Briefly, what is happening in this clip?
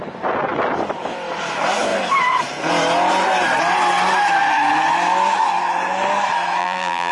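Historic rally car engines revving hard up and down through a tarmac hairpin, with tyre squeal. The first car is a Renault 5 Turbo.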